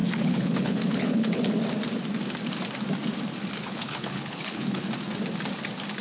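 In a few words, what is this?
thunderstorm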